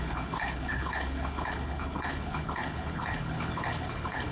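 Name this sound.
ticking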